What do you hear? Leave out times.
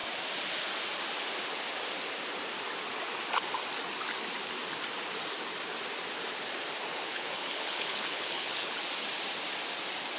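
River water rushing over rocks below a waterfall: a steady, even hiss.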